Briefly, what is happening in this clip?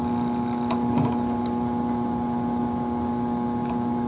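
Steady mains hum, with a few faint clicks as the analytical balance's adjustment knob is turned.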